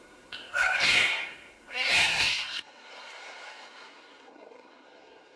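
Rose-ringed parakeet calling: two loud calls, each about a second long, that cut off suddenly about two and a half seconds in, leaving a low steady background noise.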